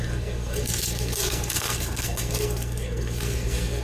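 Trading cards and their plastic holders handled by hand: light rustling with a few sharp clicks, the sharpest between about one and two seconds in, over a steady low room hum.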